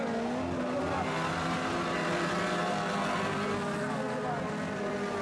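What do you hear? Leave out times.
Several junior-class autocross cars racing on a dirt track. Their engines run hard.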